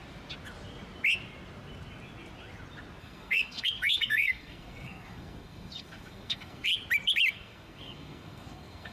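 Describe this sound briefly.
Red-whiskered bulbul singing.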